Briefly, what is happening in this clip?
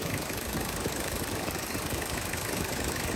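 Mitsubishi Pajero Fieldmaster's engine idling steadily.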